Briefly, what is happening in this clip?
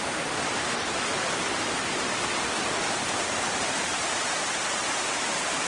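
Loud, steady rush of white water pouring over rocks at a waterfall and its rapids.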